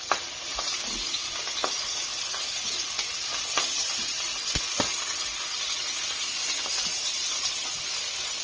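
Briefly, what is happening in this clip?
Shrimp sizzling in olive oil in a hot nonstick frying pan: a steady frying hiss that starts as they go into the pan, with scattered clicks and scrapes of a silicone spatula stirring them.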